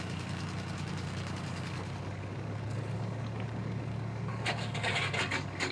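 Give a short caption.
Diesel engine of heavy plant (tractor and backhoe loader) running steadily at a low rumble.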